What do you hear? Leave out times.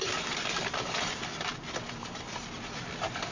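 Crumpled white packing paper crinkling and rustling as a wrapped object is unwrapped by hand, with many small irregular crackles.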